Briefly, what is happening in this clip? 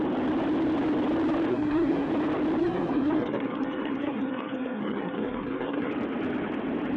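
Steady, loud drone of a vehicle travelling along a highway.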